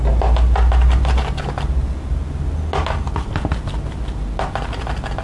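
Scattered light clicks and taps of a paintbrush and palette being handled while mixing watercolour paint, over a low steady hum.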